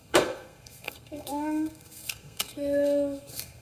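Pokémon trading cards being pulled from their opened pack: one sharp snap about a third of a second in, then a few light clicks of card handling. A child's voice makes two wordless held notes in the second half.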